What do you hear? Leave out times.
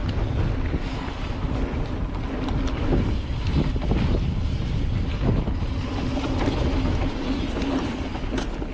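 Cross-country mountain bike running fast down a rough dirt downhill trail: a steady rumble of tyres, with the chain and frame rattling in many short clicks and knocks, and wind buffeting the microphone.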